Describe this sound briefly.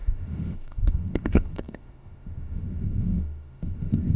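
Hands rubbing and cupping close around a microphone.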